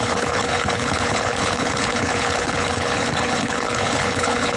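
A steady mechanical hum with a constant tone held throughout and a few faint ticks.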